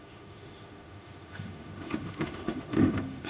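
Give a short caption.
Scattered clicks and knocks of pliers and metal hose clamps being handled on the fuel lines at the fuel pump's top plate.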